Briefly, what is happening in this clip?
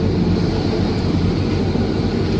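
Steady bubbling and splashing of aerated water churning in a tarpaulin-lined holding tank, over a low steady hum.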